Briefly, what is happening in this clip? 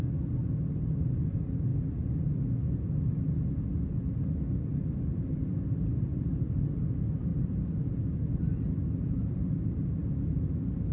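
Steady cabin noise inside a Boeing 737-800 climbing after takeoff: the low rumble of its CFM56-7B engines mixed with airflow over the fuselage.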